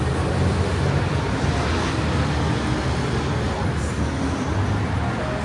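Steady city street ambience: road traffic running past with a low, even hum, and faint voices of passers-by.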